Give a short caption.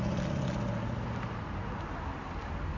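Audi RS Q8's twin-turbo V8 exhaust as the SUV pulls away and drives off.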